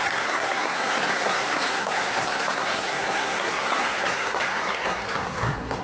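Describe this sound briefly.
Audience applauding.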